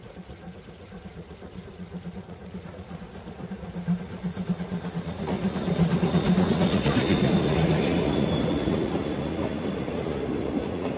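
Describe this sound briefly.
A steam train (Chichibu Railway's Paleo Express, hauled by the C58 locomotive) approaches and grows steadily louder, its wheels clicking over the rail joints.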